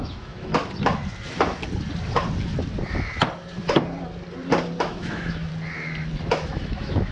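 Heavy cleaver chopping into fish flesh and bone on a wooden block, a string of sharp, irregular knocks. Crows caw twice in the background.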